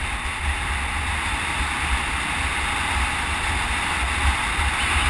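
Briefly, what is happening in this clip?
Wind rushing over a helmet-mounted camera's microphone as a road bike descends, a steady deep buffeting and hiss that grows steadily louder as speed builds.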